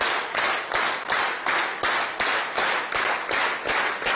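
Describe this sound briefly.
Theatre audience applauding at a curtain call.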